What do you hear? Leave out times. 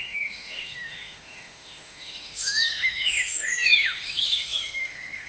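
Birds chirping and calling in a dense, irregular chorus of short high chirps, swelling and easing in clusters.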